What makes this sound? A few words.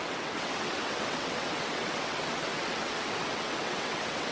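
waterfall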